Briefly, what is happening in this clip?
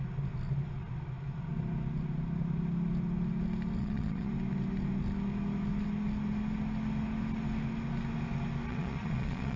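2009 Corvette Z06's 7.0-litre LS7 V8 heard from inside the cabin at speed.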